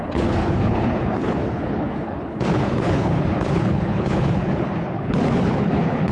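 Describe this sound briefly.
Daytime aerial firework salutes bursting overhead in an unbroken barrage.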